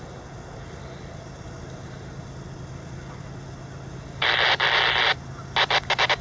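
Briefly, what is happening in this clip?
Distant diesel locomotive horn.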